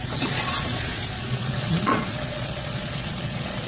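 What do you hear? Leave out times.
Wontons, bean sprouts and greens sizzling in a hot wok while a metal spatula stir-fries them, clacking and scraping against the pan.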